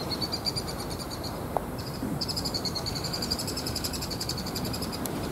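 A cricket chirping in fast, evenly pulsed high-pitched trills: a short trill, a pause of under a second, then a longer one of about three seconds, over a faint steady outdoor hiss.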